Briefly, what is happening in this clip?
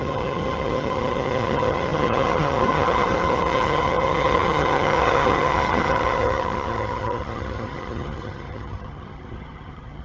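Southeastern electric multiple unit pulling through the station.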